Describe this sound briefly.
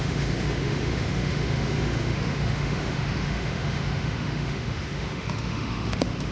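Steady low motor hum, like an engine running nearby.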